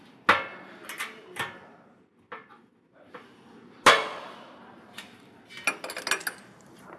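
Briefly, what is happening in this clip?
Stainless steel funnel, tube and clamp parts of a vertical packing machine clanking and tapping against each other as they are fitted by hand: an irregular run of sharp metallic knocks, with a few loud ones spread through.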